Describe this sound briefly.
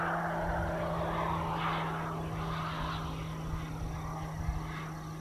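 Electric-powered RC P-47 model flying past.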